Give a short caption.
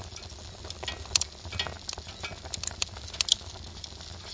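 Fire crackling inside an open stove: irregular sharp pops and snaps over a steady low rumble.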